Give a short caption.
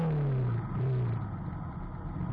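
Yamaha Vixion Advance's 150 cc single-cylinder four-stroke engine running through a B-Pro5 Alpha Edition aftermarket exhaust while riding.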